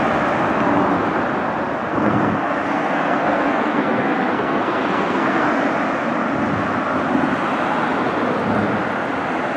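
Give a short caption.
Road traffic.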